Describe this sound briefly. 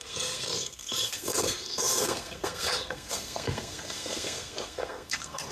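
Close-miked eating: a man slurping, smacking and chewing spoonfuls of braised meat and rice.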